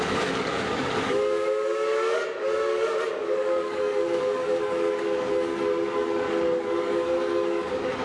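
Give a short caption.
Railroad cars rolling past with a steady rumble and clatter of wheels on rail.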